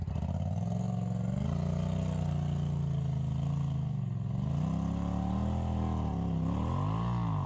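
Polaris RZR side-by-side engine revving under load while pulling on a tow strap up a rocky trail, with too little traction to make headway. The revs climb about a second in, sag midway, then swing up and down quickly several times near the end.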